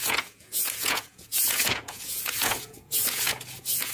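Paper textbook pages being turned one after another: a quick series of rustles and flaps, several a second.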